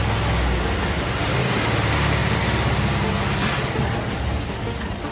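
Model Hero's engine (aeolipile) heating over a spirit-lamp flame, with a steady low rumble and hiss. A faint high whistle rises in pitch from about a second in to about three and a half seconds in.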